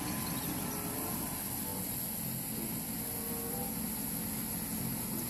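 Bucher street-sweeper truck running steadily, its engine and sweeping gear making a dense, even noise as the rotating side brush sweeps litter along the gutter. A few faint chirps come in near the end.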